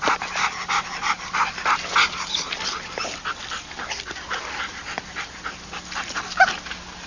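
Malamute-type sled dog panting in quick, regular breaths, about two a second, growing fainter toward the end, with a short squeak about two-thirds of the way through.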